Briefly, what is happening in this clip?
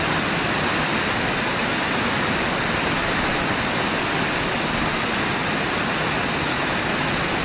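Steady rushing of river water, an even hiss with no distinct splashes or calls.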